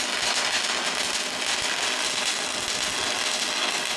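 Stick-welding (shielded metal arc) arc burning steadily: a flux-coated electrode crackling and hissing against the steel plate. The arc breaks off suddenly at the very end.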